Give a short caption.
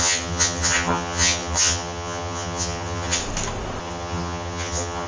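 Boiled shrimp shell being peeled by hand.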